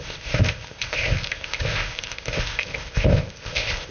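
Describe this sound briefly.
Kitchen food-prep sounds on a wooden cutting board: irregular knocks and taps.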